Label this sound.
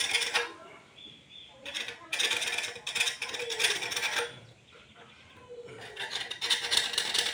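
scraping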